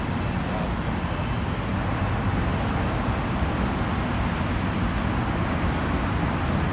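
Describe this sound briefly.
Steady rumble of road traffic.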